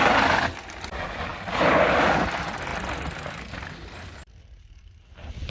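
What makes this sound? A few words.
bike tyres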